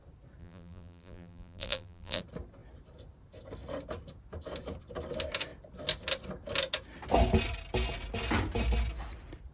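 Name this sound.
handling noise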